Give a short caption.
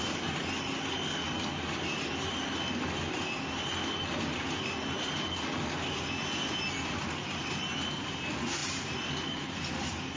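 Sanitary napkin making machine running: steady mechanical noise with a faint high whine and occasional light clicks.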